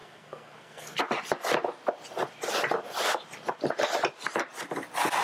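Plastic knocks, rubbing and clicks of a Disney Baby Peeking Minnie travel system's infant car seat being lowered onto the stroller frame and fitted into place, starting about half a second in.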